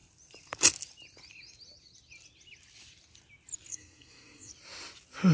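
A cast net with its weighted edge dropped onto a dry mud bank, giving one sharp knock about a second in, then small birds chirping in a quick run of short high notes. Near the end there is a rustling swish and a short low sliding sound.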